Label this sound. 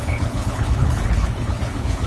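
motorcycle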